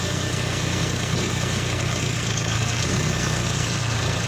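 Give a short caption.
Deutz-Fahr 4050E tractor's diesel engine running at a steady speed while pulling a round straw baler.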